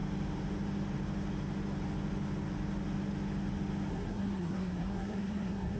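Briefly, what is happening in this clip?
Large Perkins diesel generator set running steadily under load test, a loud constant hum.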